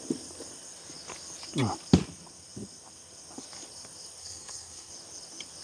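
Steady high-pitched chorus of night insects chirring. A few short knocks come over it, the loudest about one and a half seconds in.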